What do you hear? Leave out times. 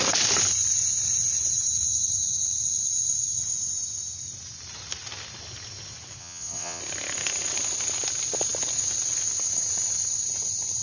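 Dry leaf litter rustling and crackling.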